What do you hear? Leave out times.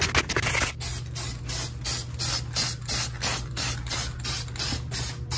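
Aerosol spray-paint can hissing as the Chevy bowtie emblem is sprayed black.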